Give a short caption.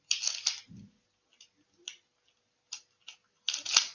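Plastic Beyblade ripcord launcher clicking as the toothed ripcord is fed into it.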